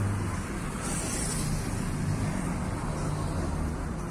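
Road traffic passing steadily, a continuous rush of cars. A vehicle's low engine hum fades away within the first second, and a brief high hiss comes about a second in.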